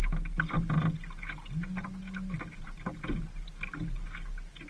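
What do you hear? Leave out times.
Naples Sabot sailing dinghy under way in light wind: a steady wash of water and wind around the small hull, with frequent small knocks and clatters from the boat and its gear.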